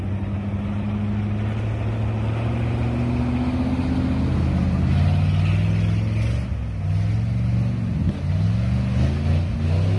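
Jeep engine running on an off-road trail, its pitch climbing slowly and then dropping and rising again several times in the second half as the throttle is worked.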